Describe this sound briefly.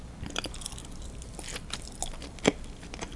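Chewing of a deep-fried breaded cutlet.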